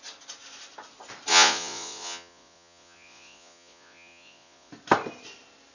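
Perforated sheet-metal lid of a vintage battery charger's case scraping and rattling against the case as it comes off, then a single sharp metal clank near the end.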